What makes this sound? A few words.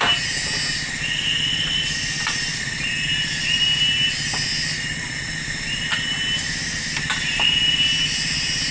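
bamboo poles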